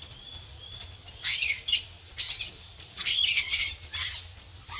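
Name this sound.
animal call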